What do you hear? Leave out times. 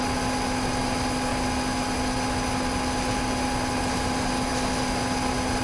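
Steady background hum with a constant low tone and an even hiss: room tone, with no distinct event.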